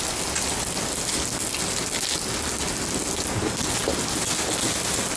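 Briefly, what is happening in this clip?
Strips of meat sizzling on a griddle over a portable gas stove.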